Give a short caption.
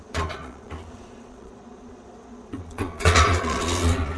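A metal diffuser plate being fitted into a steel drum smoker.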